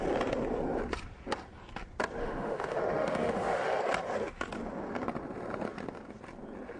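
Skateboard wheels rolling on paved concrete, loud in two long stretches and fainter near the end, with a few sharp clacks of the board on the ground in between.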